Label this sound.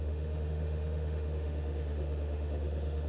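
car engine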